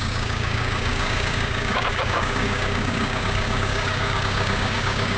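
Cessna F172M Skyhawk's four-cylinder Lycoming O-320 engine running at low taxi power, a steady idle hum as the plane taxis with its propeller turning.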